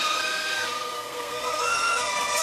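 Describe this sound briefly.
Several brushless electric RC speedboats running at speed, their motors whining at several pitches at once that rise and fall as they throttle and turn.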